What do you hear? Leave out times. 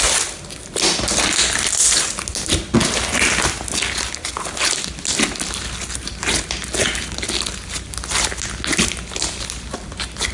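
Glittery clear slime being kneaded, pressed and stretched by hand: irregular bursts of sticky crackling and sharp popping clicks as trapped air squeezes out of the slime, in clusters with quieter moments between.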